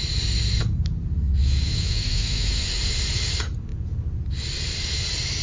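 Long hissing puffs on a tube-style e-cigarette mod with a 0.6-ohm coil tank set to 40 watts: air drawn through the atomizer and vapor breathed out, in three stretches with short breaks between them.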